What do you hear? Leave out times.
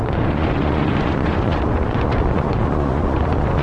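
Jet boat with a 460-horsepower engine running at speed, heard from on board: wind buffets the microphone over the engine's drone and rushing water.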